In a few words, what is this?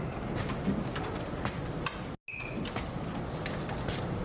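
wooden furniture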